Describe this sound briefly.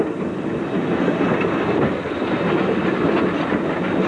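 Train running along the track: a steady clatter of wheels over the rails, with a continuous rumble.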